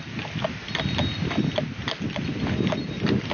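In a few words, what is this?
horse hooves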